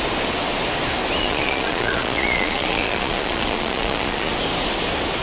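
Steady wind through forest trees, an even rush, with a few faint bird chirps in the middle and one higher chirp near the end.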